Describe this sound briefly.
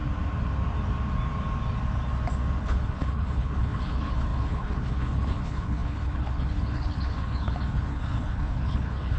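Steady low outdoor rumble with a faint, even hum above it and no distinct events.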